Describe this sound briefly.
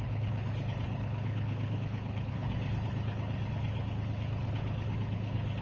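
A small fishing boat's engine runs steadily at trolling speed, a constant low hum with no change in pitch.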